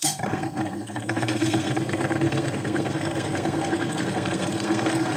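Watch-parts cleaning machine switched on with a click, its electric motor then running steadily as it spins the parts basket in the jar of cleaning solution. The running sound stops abruptly near the end.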